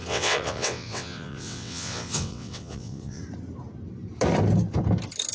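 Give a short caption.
Metal wrench clicking and clinking on a car's oil-pan drain plug as it is fitted and pulled on to loosen the plug.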